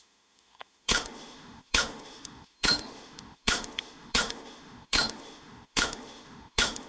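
Semi-automatic pistol fired eight times at a steady pace, a shot about every 0.8 seconds, each with a short echoing tail. Several shots are followed by a brief metallic ring from the steel plate targets being hit.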